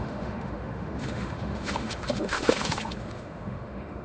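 Sea water sloshing and trickling against shore rocks, with a few sharp clicks and scrapes as a hook is worked out of a stingray's mouth, the loudest about two and a half seconds in.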